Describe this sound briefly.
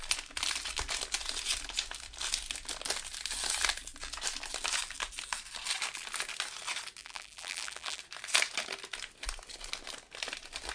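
Crinkling plastic wrapper of a trading card pack being handled and torn open by gloved hands.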